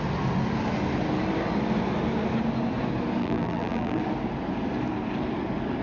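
A field of super late model race cars' V8 engines running at speed around a paved oval, making a loud, steady, unbroken din of many engines together.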